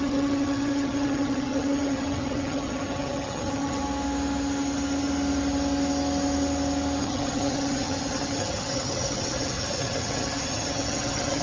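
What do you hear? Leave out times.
Steady machine hum from a Haas VF-6/40 CNC vertical machining center standing idle but powered up, with a few held tones and a high hiss. No cutting or axis moves are heard.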